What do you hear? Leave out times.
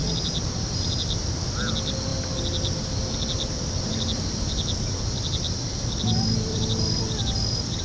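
Crickets chirping.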